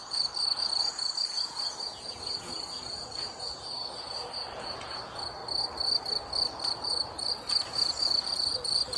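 Crickets chirping, a faint, high, evenly repeating pulse that keeps going steadily, over a faint hiss.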